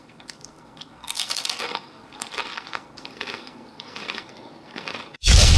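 A man chewing something crunchy close to the microphone: about five crunches, roughly a second apart. About five and a half seconds in, a sudden loud, deep boom with a whoosh opens a logo sting.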